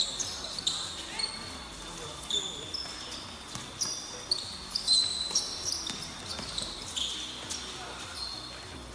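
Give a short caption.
Live basketball game play: a ball bouncing on a hard court with scattered sharp thuds, and many brief high-pitched squeaks of sneakers on the court surface.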